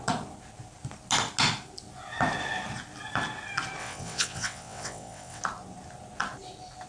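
Metal spoon stirring a thick wet marinade in a glass bowl, scraping and clinking against the glass in irregular taps, a few of them ringing briefly. The loudest clinks come about one and a half seconds in and near the end.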